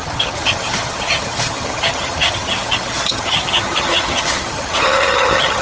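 Fountain pen nib scratching faintly across paper in short, quick strokes as words are written, with one sharp tick about three seconds in and a brief, louder rustle near the end.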